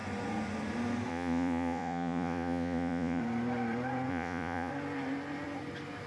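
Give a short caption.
Car engine revving hard, its pitch rising and falling again and again as the car drifts, with tyre squeal from the sliding tyres.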